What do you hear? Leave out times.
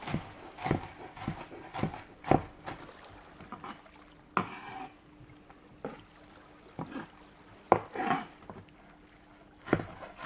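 Kitchen preparation sounds: a run of sharp clicks and knocks of utensils and dishes, with liquid being poured.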